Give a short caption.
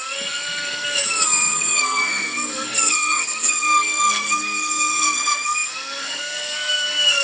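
Maktec trim router starting up and cutting a circle through a wooden ring on a pivoting jig. Its high motor whine sags in pitch whenever the bit bites into the wood and recovers as the load eases.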